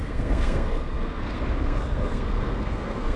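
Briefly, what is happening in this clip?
Steady wind rumble on the microphone from riding a bicycle along streets.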